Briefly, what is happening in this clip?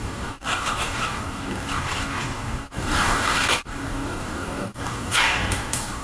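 Paper and thin cardboard pieces of an architectural model being handled and flexed: rubbing and scraping of paper.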